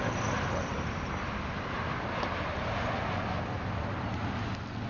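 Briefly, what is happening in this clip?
Small Ford hatchbacks driving slowly across a car lot: low engine and tyre noise under a steady outdoor hiss.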